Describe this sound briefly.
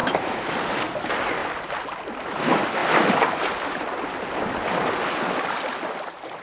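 Water washing and splashing along a sailboat's hull as it sails.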